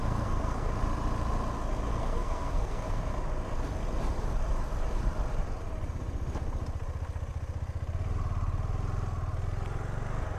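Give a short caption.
Single-cylinder engine of a KTM 390 Adventure motorcycle running steadily while riding on a dirt road, heard from the rider's position.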